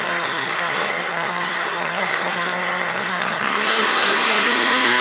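Small nitro glow-plug RC car engine running at a steady idle; its pitch and loudness step up slightly about three and a half seconds in.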